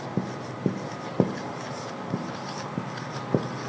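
Marker pen writing on a whiteboard: faint strokes with a handful of light, irregular taps as the tip meets the board.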